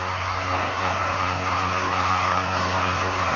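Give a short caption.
Fendt 303 tractor engine running steadily under load while pulling a Claas Liner 2700 twin-rotor grass rake, with a steady low drone; it grows steadily louder as the tractor and rake come up close.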